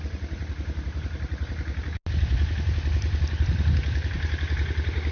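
An engine running steadily with a low, rapid throb. The sound drops out for an instant about two seconds in.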